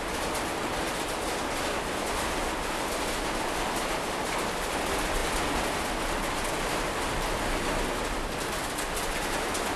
rain on barn with tin roof - Propach, rain on barn with tin roof
inside recording, june 1, 2008 - project: "hasenbrot - a private sound diary"